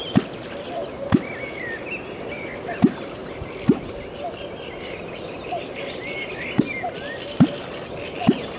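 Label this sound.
catfish kwok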